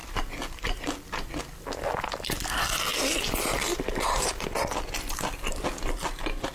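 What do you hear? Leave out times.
Close-miked crunching and chewing of crispy fried chicken: a steady run of crunchy bites and chews.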